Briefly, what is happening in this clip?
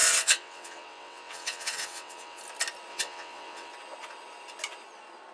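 Hand tools working on metal parts: scattered sharp clicks, clanks and scraping.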